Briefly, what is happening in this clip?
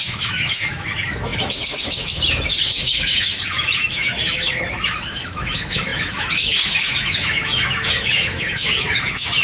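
A flock of budgerigars chattering in an aviary.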